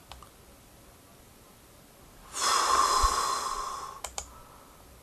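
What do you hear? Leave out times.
A few sharp clicks from working a computer.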